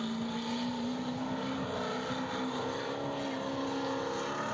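Drift car's engine held at high revs through a slide, its pitch wavering slightly rather than climbing or dropping far.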